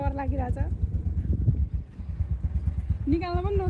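A woman's voice in two short stretches, near the start and near the end, over a steady low rumble.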